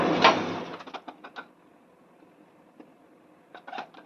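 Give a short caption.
A steady whirring noise with a low hum.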